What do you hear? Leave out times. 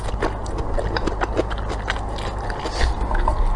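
Close-up eating sounds: noodles slurped up from a bowl of soup in several long pulls, with bites and chewing of a crunchy pickled cucumber between them.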